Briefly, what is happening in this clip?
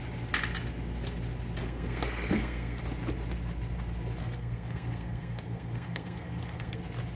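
Light taps, clicks and scrapes of hands handling a cardboard calculator box on a desk and picking at its seal sticker, over a steady low hum.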